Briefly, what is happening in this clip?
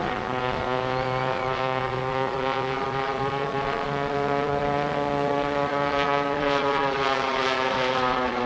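Aerobatic biplane flying overhead: the jet-assisted Taperwing Waco (the Screaming Sasquatch) with a steady engine and propeller drone.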